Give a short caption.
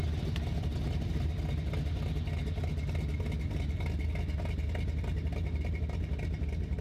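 1948 Ford F-1 street truck's V8, fed by three two-barrel carburettors, running steadily at low speed as the truck drives slowly away.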